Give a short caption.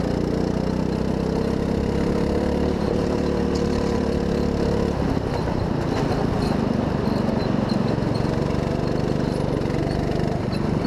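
Go-kart engine running hard, heard from the driver's seat, its pitch rising and falling repeatedly as the kart speeds up and slows.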